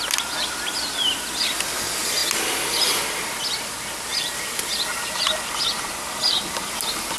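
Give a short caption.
Small birds chirping outdoors: many short, high, falling chirps scattered throughout. A few sharp clicks.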